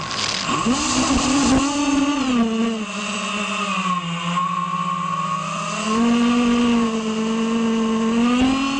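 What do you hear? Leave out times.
Eachine Wizard X220 racing quadcopter's four brushless motors and propellers whining, close up from the onboard camera, the pitch rising and falling as the throttle changes through rolls and dives.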